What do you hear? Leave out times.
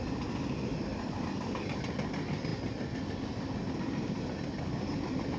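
Long CSX freight train of empty coal ash gondola cars rolling past close by at speed. The cars' wheels keep up a loud, steady rumble and clatter, clicking over the rail joints.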